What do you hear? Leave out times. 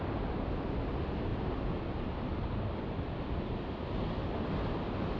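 Rough surf breaking and washing over coastal rocks, a steady rush of churning water, with wind buffeting the microphone.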